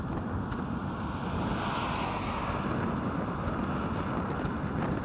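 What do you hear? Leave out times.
Steady wind rush on the microphone and road rumble from a faired bike rolling along a road. A few times a hiss swells and fades as vehicles pass.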